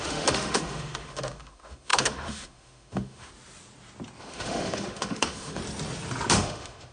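Home elevator running, with a noisy rumble and several sharp clunks and knocks from the cab and its sliding door.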